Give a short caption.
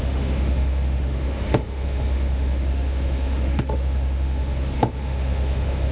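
A boat engine runs steadily, a low drone throughout. Over it a knife scrapes scales and now and then knocks sharply on a wooden cutting board as fish is cut up.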